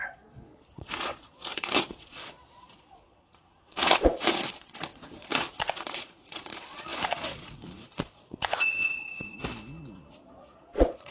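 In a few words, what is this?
rooster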